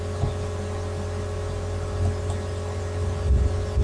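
Steady low electrical mains hum from the recording setup, with a few faint low thumps, the loudest two near the end.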